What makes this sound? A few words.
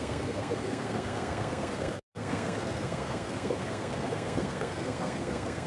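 stream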